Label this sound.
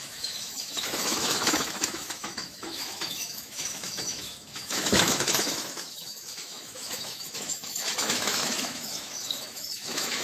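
pigeon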